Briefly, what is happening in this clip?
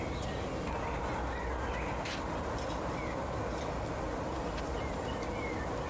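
Small songbirds chirping in short, high twitters over a steady outdoor hiss, with a few sharp clicks of seeds being cracked at a seed feeder.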